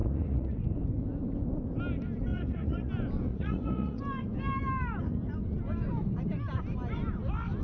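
Wind buffeting the camera microphone in a constant low rumble, with distant voices shouting across the field, several rising-and-falling calls starting about one and a half seconds in.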